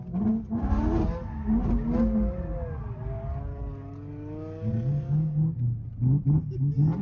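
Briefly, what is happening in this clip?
Supercharged, straight-piped BMW M3 E90's 4.0 V8 revving hard from inside the cabin, its pitch rising and falling again and again as it is driven through the gears.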